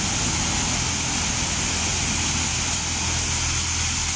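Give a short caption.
Washworld High Velocity touchless car wash spraying the car through its high-pressure nozzles.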